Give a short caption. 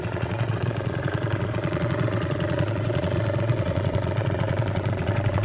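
Gilera Runner 50 scooter's small two-stroke single-cylinder engine idling steadily.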